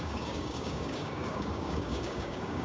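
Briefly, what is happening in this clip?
Modern electric trams running past close by on street rails: a steady, loud rumble of wheels and motors over city traffic noise.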